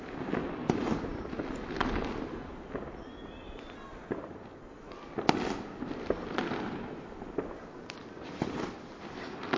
Sound effects > Other
Fuegos artificiales en la distancia. Grabado con Tascam DR-05X / Fireworks in the distance. Recorded with a Tascam DR-05X